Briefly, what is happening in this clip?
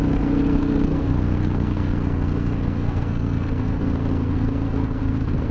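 Harley-Davidson V-twin motorcycle engine running steadily while under way.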